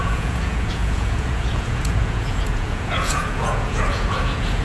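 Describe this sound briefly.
Young puppies giving a few short, high whimpers and squeaks, over a steady low background hum.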